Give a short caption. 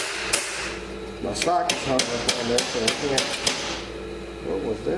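Repeated sharp metal-on-metal blows on a steel flywheel puller, working to free a stuck flywheel. The blows come in runs.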